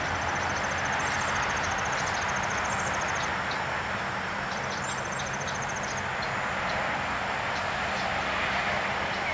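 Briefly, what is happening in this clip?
Outdoor ambience: a steady rushing background noise.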